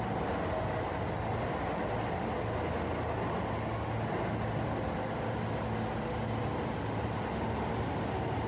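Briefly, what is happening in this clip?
Toei 10-300 series subway train running through a tunnel, heard from inside the passenger car.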